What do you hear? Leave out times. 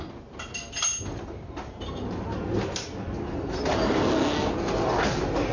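Funicular cable car running down its track, heard from inside the car.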